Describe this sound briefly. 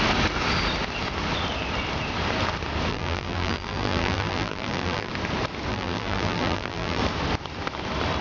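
Rain falling steadily onto the water of a swimming pool.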